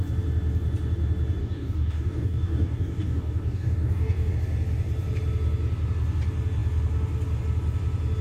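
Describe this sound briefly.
Diesel train idling at the platform: a steady, unbroken low engine rumble.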